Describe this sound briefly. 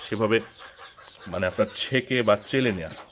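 A man's voice speaking Bengali in short phrases with brief pauses.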